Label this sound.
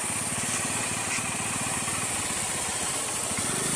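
motorcycle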